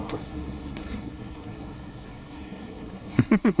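A low, steady outdoor rumble, with a brief voice at the start and a person's voice in several short, loud bursts near the end.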